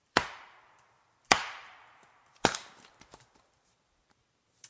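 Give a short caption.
An axe splitting firewood on a chopping block.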